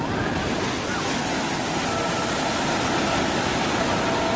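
Ocean surf breaking on the beach in a steady wash. About two seconds in, a distant diesel locomotive's air horn starts sounding a held chord of several notes over the waves, as the train nears a grade crossing.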